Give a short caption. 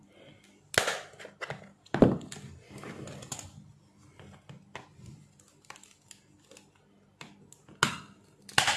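Screwdrivers prying open the clipped plastic case of a Sony PS2 AC adapter.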